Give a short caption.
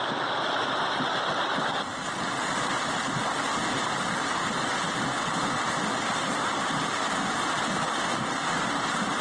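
Creek water rushing steadily down a narrow channel and churning under the paddles of a homemade water wheel.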